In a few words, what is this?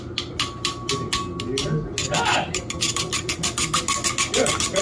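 chopsticks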